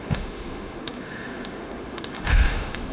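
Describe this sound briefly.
A few scattered light clicks of a computer mouse and keyboard.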